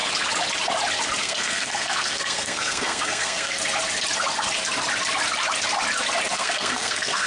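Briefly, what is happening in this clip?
Water falling and trickling from a decorative cement-rock waterfall and a small fountain jet into a basin, a steady splashing patter.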